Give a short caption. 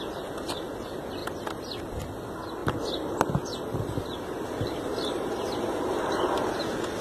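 Small birds chirping over a breezy outdoor background.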